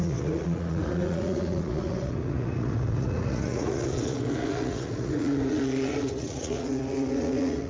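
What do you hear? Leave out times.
Vintage racing cars driving past on the track, one engine after another, their notes rising and falling as each car passes.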